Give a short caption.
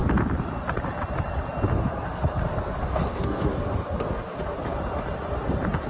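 Wind buffeting the phone's microphone.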